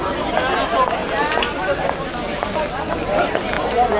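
Indistinct chatter of several people, with scattered sharp clicks and knocks.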